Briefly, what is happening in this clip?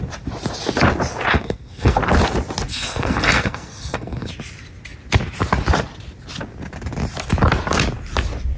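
Glossy magazine pages being handled and turned: a string of irregular paper rustles and swishes with soft taps as the pages are flipped and smoothed.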